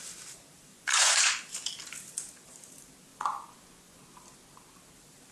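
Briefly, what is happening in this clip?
Handling noise from small plastic toys being picked up and set down.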